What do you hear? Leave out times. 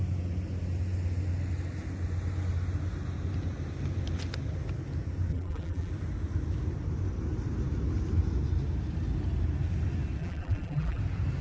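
GE U20 diesel-electric locomotive hauling an express passenger train: a steady low engine drone grows as the train approaches.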